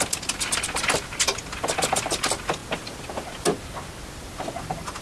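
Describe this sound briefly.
Screwdriver working the strain-relief screws on an electrical plug: a run of quick small ticks and rattles.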